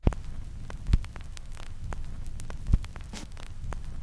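Vinyl record surface noise from a stylus riding the groove: steady crackle and hiss over a low hum, with scattered sharp pops. It starts abruptly with a click about a quarter second in, as the stylus drops onto the record.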